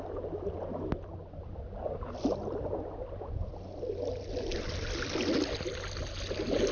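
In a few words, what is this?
water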